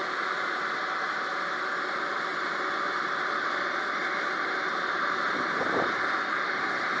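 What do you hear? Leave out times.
Model jet turbine engine running.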